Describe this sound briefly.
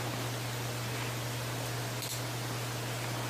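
Computer mouse clicks.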